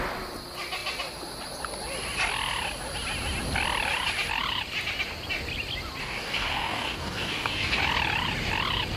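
African fish eagle calling: two bursts of repeated yelping notes, about two seconds in and again about six seconds in, over a steady high-pitched drone.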